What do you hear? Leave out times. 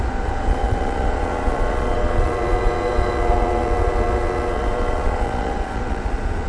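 Power transformer of a Carver MXR-2000 receiver's magnetic-field power supply humming under load. While the amplifier is driven with a 1 kHz sine wave, it sings along at that frequency.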